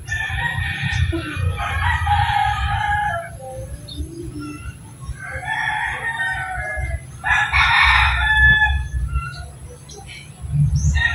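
Roosters crowing faintly: several separate crows, each one to two seconds long, a few seconds apart.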